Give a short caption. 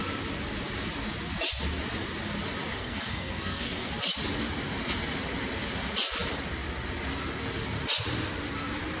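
Diesel trucks running slowly uphill through a steep hairpin bend.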